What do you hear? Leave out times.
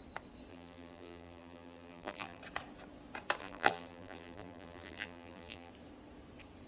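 Gloved hands handling a phone's box and accessories: cardboard and plastic packaging rubbing, with scattered sharp clicks and taps.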